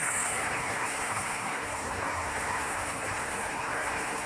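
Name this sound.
waterfall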